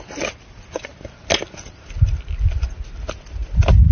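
Hands handling a freshly caught rohu and working a fishing hook out of its mouth on dry grass and straw: scattered light clicks and rustles, with low bumps about two seconds in and again near the end.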